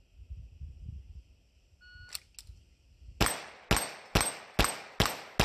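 A shot timer beeps once. About a second later a handgun fires six quick shots, evenly spaced about half a second apart, at a rack of six-inch steel plates.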